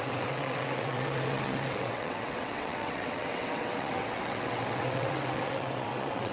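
Cabin noise inside a moving city bus: steady engine and road noise, with a low drone that comes in twice for about two seconds each time.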